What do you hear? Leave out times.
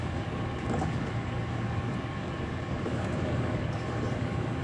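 On board a 2010 NABI 40-SFW transit bus, its Cummins ISL9 diesel engine running with a steady low drone.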